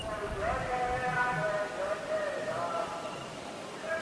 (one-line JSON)
{"title": "Huancayo. Misa en la distancia.", "date": "2011-08-23 20:32:00", "description": "Soundscape bye acm", "latitude": "-12.02", "longitude": "-75.18", "altitude": "3409", "timezone": "America/Lima"}